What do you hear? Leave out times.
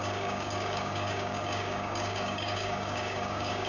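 Electric vacuum pump running with a steady hum, pulling suction on a Büchner funnel and filter flask during vacuum filtration of a hydroxide slurry.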